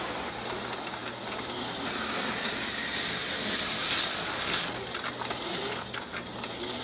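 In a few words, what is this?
slot car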